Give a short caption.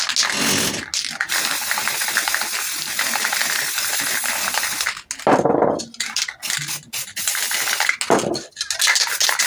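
Aerosol spray paint cans hissing onto poster board in long and short bursts that stop and start, with clicks and knocks between them.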